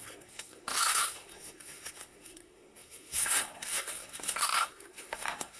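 Cardboard parcel being opened by hand: packing tape slit with a blade and the cardboard torn and pulled apart, in several short bursts, the loudest about half a second in.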